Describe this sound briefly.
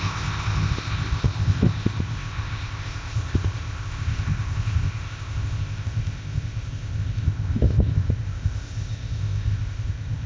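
Ford 4610 tractor engine running steadily while pulling a fertilizer spreader, its higher tones growing fainter as it moves away. A few short knocks.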